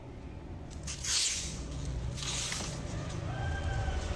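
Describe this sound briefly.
Dry palm straw being split with a small knife and shaken apart: scratching and rustling strokes.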